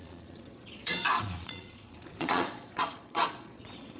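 Perforated metal skimmer spoon scraping and clinking against a metal kadai while chicken in gravy is stirred, over a low sizzle. Several separate strokes, the loudest a sharp ringing clink about a second in.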